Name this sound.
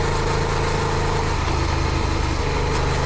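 motorcycle engine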